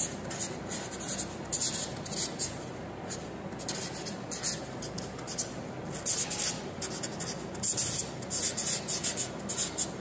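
Marker pen scratching across paper in short, irregular strokes as words are handwritten.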